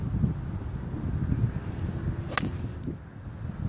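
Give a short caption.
Wind buffeting the microphone.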